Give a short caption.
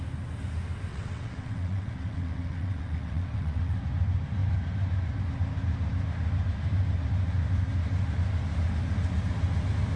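Freight train's diesel locomotives approaching and passing, their low engine rumble growing steadily louder.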